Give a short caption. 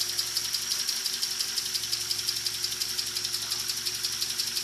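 Saab 900 Turbo 16's 2.0-litre turbocharged 16-valve four-cylinder engine idling, heard close over the engine with a rapid, even ticking on top of the steady engine note.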